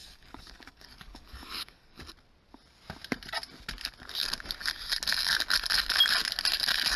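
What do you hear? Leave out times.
Foil booster-pack wrappers crinkling and tearing as packs are opened, with trading cards being handled and slid against each other in quick rustles and clicks.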